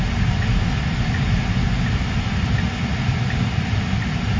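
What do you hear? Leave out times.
Low, steady road and tyre rumble heard inside the cabin of a 2023 Tesla Model 3 RWD as it drives along. No engine is running, since the car is electric.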